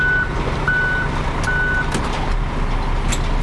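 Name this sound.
truck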